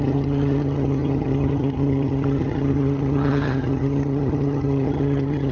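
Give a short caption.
Yamaha MT-09's three-cylinder engine running at low revs.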